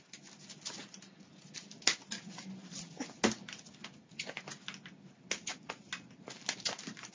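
Tire levers prying a minivelo's tire bead off the wheel rim, a bit at a time: faint, scattered clicks and short scrapes of lever, rubber and rim.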